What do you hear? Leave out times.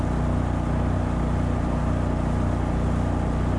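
A 37 HP mud motor on a 17-foot aluminum flat-bottom boat running steadily under way.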